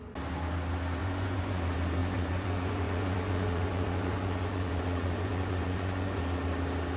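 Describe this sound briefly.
Kubota DR472 combine harvester's diesel engine running steadily, with a low hum and several steady tones.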